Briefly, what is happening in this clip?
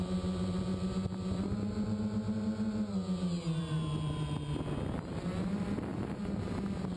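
DJI Phantom quadcopter's motors and propellers humming steadily, picked up by the GoPro on board.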